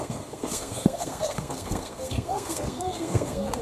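Footsteps of several people walking across wooden floorboards, an irregular run of knocks, with faint voices in the background.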